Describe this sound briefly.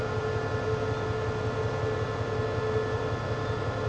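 SRT CDA5B1 diesel-electric locomotive idling at a standstill: a steady engine hum with a constant whine.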